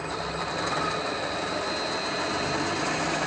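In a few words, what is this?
milling machine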